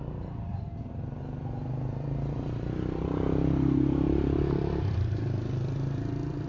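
A motor vehicle's engine passing close by. It grows louder to a peak about three and a half to four and a half seconds in, then drops to a lower note and fades.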